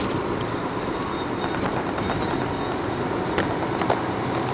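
Semi truck driving at low speed, heard inside the cab: steady engine rumble and road noise, with a few sharp clicks or rattles, two of them more distinct in the second half.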